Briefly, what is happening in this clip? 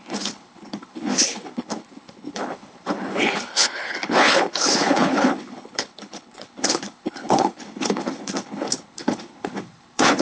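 Lego plastic parts clicking, knocking and rattling as a stiff section of a built Lego model is worked loose and pulled off. The sharp clicks come irregularly throughout.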